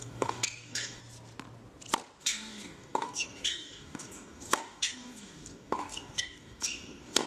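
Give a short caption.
Tennis balls being struck by a racket and bouncing on a hard court in a steady practice rally.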